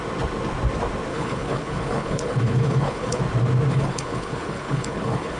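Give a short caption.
Hex key working small screws out of the extruder's fan mounting on a Prusa i3 MK3S clone 3D printer: a few faint, light clicks over a steady hum.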